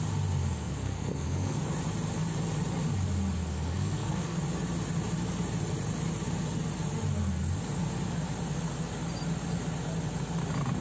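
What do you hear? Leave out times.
Kobelco SK200 hydraulic excavator's diesel engine running steadily as the machine works in the mud.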